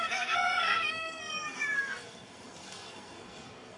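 A rooster crowing once: a single loud call of about two seconds whose pitch drops at the end.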